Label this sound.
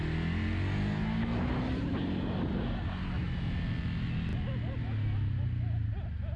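motorcycle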